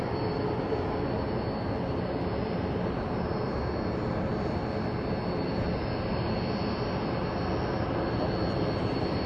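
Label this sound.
aircraft engine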